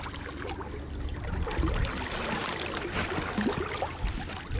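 River water flowing and splashing in the shallows as a hooked fish is brought in and handled, over a low rumble.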